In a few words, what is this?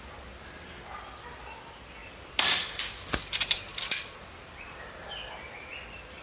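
air rifle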